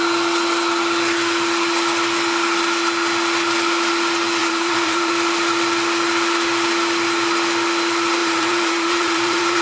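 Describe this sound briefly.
Onefinity CNC's router running steadily at 18,000 rpm, a loud unchanging whine, with the bit held above the workpiece and not yet cutting.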